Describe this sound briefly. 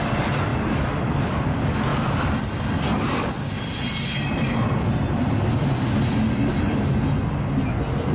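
Double-stack intermodal freight train's container well cars rolling past: a steady rumble and rattle of wheels on the rails.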